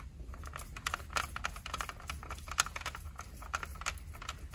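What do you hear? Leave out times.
A hand screwdriver turning small screws into the metal frame of an ABB VD4 breaker's undervoltage release coil assembly, giving faint, irregular light clicks and metal ticks.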